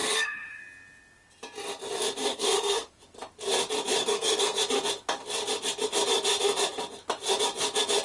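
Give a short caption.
A large hand file rasping on the metal edges of an R2-D2 dome's panel openings in quick repeated strokes, taking off the small notches left where the cut-out pieces were joined. The dome rings with a steady metallic tone under the strokes. The filing comes in spells with short breaks.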